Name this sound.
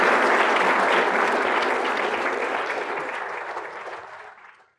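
audience applause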